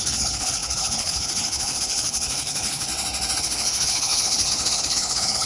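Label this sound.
steam locomotive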